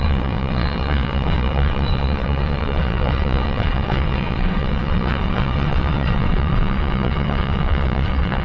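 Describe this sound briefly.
Loaded double-stack container wagons of a freight train rolling past close by.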